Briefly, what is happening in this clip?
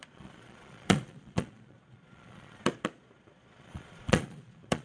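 Fireworks display.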